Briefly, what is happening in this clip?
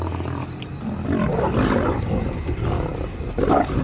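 Lions growling over a carcass as they squabble for their share of the meat.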